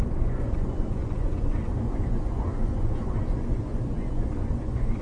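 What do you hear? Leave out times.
Car-interior noise while driving.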